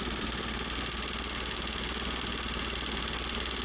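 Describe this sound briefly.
Film projector running: a steady mechanical whirr and clatter over a low hum.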